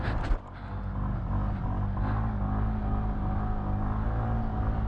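Honda SH 125 scooter's single-cylinder four-stroke engine held open as the rider lifts the front wheel in a wheelie, a steady drone. There are a couple of short knocks about half a second in.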